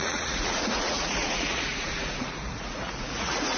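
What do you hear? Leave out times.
Small waves washing onto a pebble beach.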